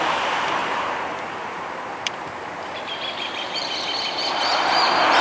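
ALCo RSD16 diesel locomotive approaching slowly at the head of a freight train: a steady rumble and rush that dips a little midway and grows louder near the end as it draws closer.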